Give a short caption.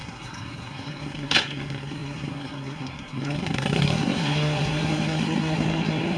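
Suzuki 150 outboard motor running on a flushing hose with its propeller spinning, the test run after a lower-unit replacement: it idles, is revved up and back down a few times, and two sharp clacks come in the quieter stretches.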